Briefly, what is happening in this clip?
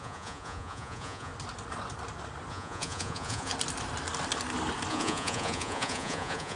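LGB garden-scale model train with passenger coaches rolling past close by, its metal wheels clicking over the rail joints.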